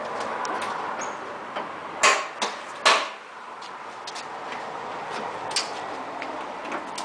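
Sharp clicks and knocks of a small tractor's hood and panels being handled and opened, three loud knocks close together about two and a half seconds in, over a steady background hiss.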